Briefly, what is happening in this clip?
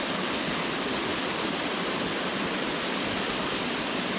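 Mountain stream running over rocks: a steady, even sound of flowing water.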